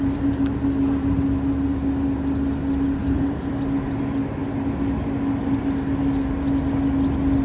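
Diesel engine of a passing dredger running steadily: a continuous drone with one held tone over a low rumble.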